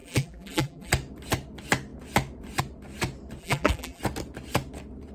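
A deck of tarot cards being shuffled by hand, packets of cards slapping down onto the deck in a run of crisp taps about two or three a second, steady at first and less even in the second half.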